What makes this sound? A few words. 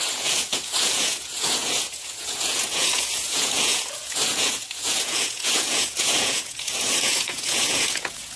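crunching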